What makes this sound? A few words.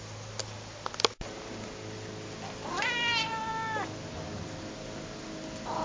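cat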